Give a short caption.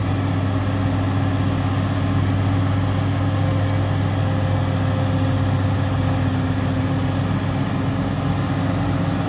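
John Deere 8800i self-propelled forage harvester working at full load chopping wholecrop rye: a steady heavy drone of its engine and chopping and blowing drum, with a John Deere tractor's engine pulling the silage trailer alongside.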